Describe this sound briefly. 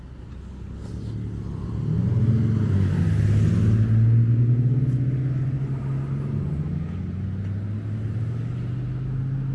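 Road traffic.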